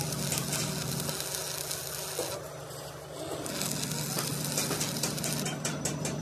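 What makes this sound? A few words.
workshop machinery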